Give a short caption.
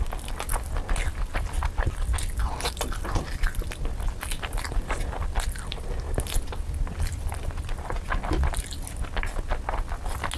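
Close-miked eating sounds: chewing and lip-smacking on mouthfuls of biryani eaten by hand, a dense, unbroken run of short clicks and smacks over a low steady rumble.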